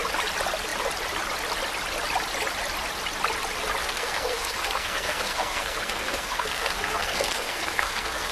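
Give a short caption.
Calm river water flowing steadily: an even rush of running water with many small trickles and splashes.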